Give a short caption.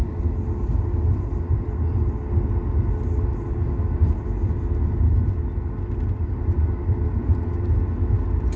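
Cabin noise of a Boeing 737 MAX 8-200 taxiing, heard from a window seat: a steady low rumble with the CFM LEAP-1B engines' even hum at low taxi thrust, not rising.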